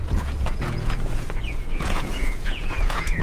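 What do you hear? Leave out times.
A flock of young chickens cheeping and clucking, many short high calls overlapping throughout.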